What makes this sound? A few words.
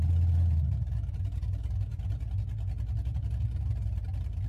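V8 engine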